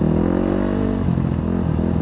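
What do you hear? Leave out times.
Dirt bike engine running under throttle, its pitch rising and falling again and again as the throttle is worked on and off.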